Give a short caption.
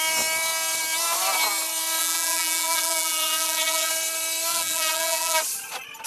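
Corded reciprocating saw (Sawzall) running with a steady whine as it trims the edge of a fiberglass-skinned foam deck panel.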